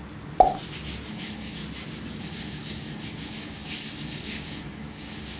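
Hands scrubbing lather through wet hair: quick rhythmic rubbing that starts about half a second in and runs for about four seconds. Just before it comes a single sharp pop, the loudest sound.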